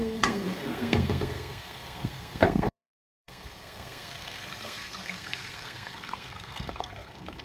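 A metal ladle knocks and scrapes in a metal wok of frying small fish a few times. About three seconds in, water starts pouring into the wok in a steady splashing stream.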